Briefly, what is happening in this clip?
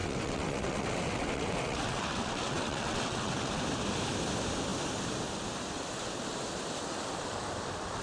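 Storm surf on a pebble beach: waves breaking and foam washing up over the shingle in a continuous loud rush that swells and eases.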